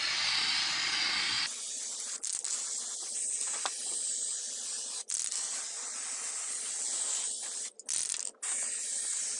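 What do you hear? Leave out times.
Aerosol can of Plasti Dip spraying onto EVA foam armour pieces.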